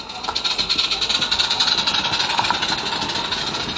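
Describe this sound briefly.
Pearce live-steam 16mm-scale model of the W&L locomotive Countess running with a train.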